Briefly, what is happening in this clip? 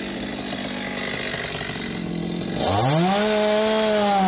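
Two-stroke petrol chainsaw cutting through a coconut palm trunk.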